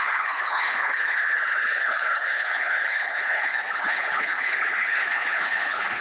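0 gauge model diesel train with maroon coaches running past on garden railway track: a steady rolling noise of wheels on rail together with the locomotive's motor.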